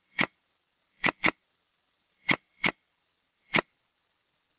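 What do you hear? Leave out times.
Computer mouse clicking: eight sharp single clicks at irregular intervals, two of them in quick pairs, with silence between.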